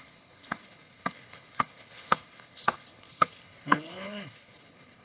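A wooden hand tamper with a flat round end striking the soil in a pit: sharp, evenly paced knocks about twice a second, seven in all. About four seconds in there is a short cry that falls in pitch.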